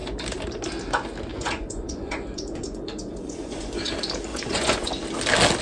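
Plastic zip-top bag crinkling and rustling as hands work neck bones around in flour inside it, with scattered small clicks and taps. The rustling gets denser and louder about four and a half seconds in.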